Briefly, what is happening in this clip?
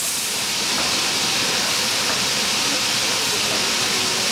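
Steam locomotive L-3055, a Soviet L-class 2-10-0, standing with steam escaping in a loud, steady hiss.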